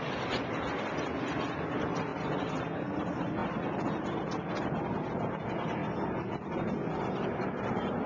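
Loud, steady jet noise of Red Arrows BAE Hawk T1 jets flying low overhead, with a brief dip about six seconds in.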